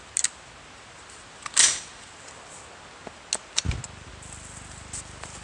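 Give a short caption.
Metallic clicks and clacks of an AR-15's action and controls being worked to clear a double feed.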